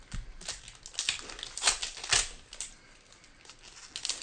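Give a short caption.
Foil-wrapped trading-card packs being torn open and their wrappers crinkled, in irregular crackly bursts, as the hockey cards are pulled out of a freshly opened hobby box.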